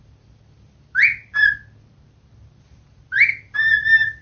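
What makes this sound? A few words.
cockatiel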